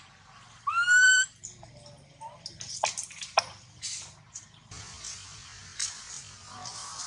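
A long-tailed macaque gives one short coo call, rising in pitch and then levelling off, about half a second in. A few sharp scuffs or clicks follow, then faint rustling.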